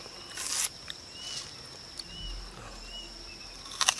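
Raw red onion handled by hand: a short papery rustle of layers being pulled off about half a second in, then a sharp crisp crunch near the end as a raw piece is bitten. A steady high insect drone and short chirps repeating under a second apart run underneath.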